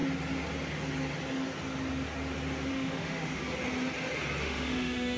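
Motorcycle engine idling steadily close by, an even hum that holds without revving.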